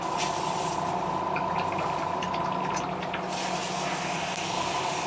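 Small airbrush air compressor running with a steady hum. The airbrush seems to be losing air pressure.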